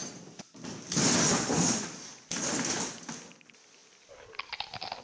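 Loud scuffling commotion with thuds as a person falls and thrashes on a concrete floor, in two long rough bursts, followed by a few light clicks near the end.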